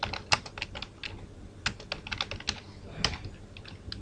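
Computer keyboard being typed on: irregular key clicks in short runs with brief pauses.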